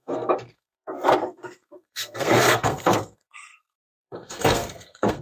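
A series of irregular thunks and rattling clunks from a Chevy pickup's hood being wrestled off its hinges, in short separate bursts.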